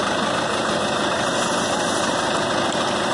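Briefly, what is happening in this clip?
Farm tractor engine running steadily at about idle.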